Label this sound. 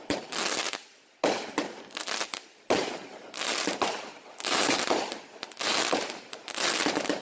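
firework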